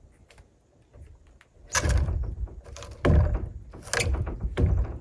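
A log being worked loose from a log cabin wall: four heavy wooden thuds and knocks, starting about two seconds in.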